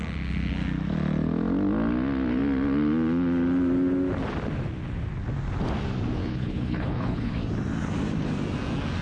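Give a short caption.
Motocross bike engine revving up and down as it is ridden hard around a dirt track, heard close up from a camera mounted on the bike.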